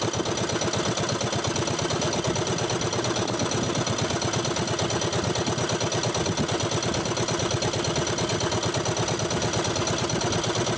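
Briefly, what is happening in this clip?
Small boat engine running steadily at an even idle, with a fast regular pulse and no change in speed.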